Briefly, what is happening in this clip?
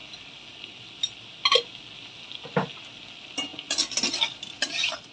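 Okra, onion and mustard-poppy seed paste frying in hot oil in a steel karai.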